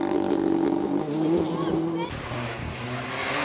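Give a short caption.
Renault Clio rally car driven hard through a tarmac rally stage, heard over several passes. The engine note climbs again and again through the gears, dropping at each shift, with tyre noise.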